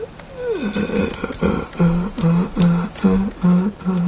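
A man humming to himself: a sliding note, then a run of short, evenly spaced low notes, about two or three a second. A few faint clicks sound under it.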